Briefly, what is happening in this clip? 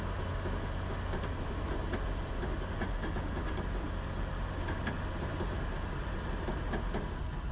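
Off-road vehicle driving along town streets: a steady low engine drone with road noise.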